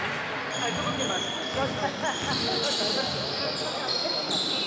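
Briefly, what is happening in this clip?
Basketball game on an indoor court: the ball bouncing on the floor, sneakers squeaking in short high chirps, and players calling out, echoing in the large hall.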